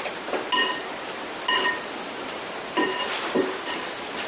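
Three sharp metal clinks, each with a short ring, as hand-mixer beaters are scraped and tapped clean of cream cheese with a utensil over a glass mixing bowl.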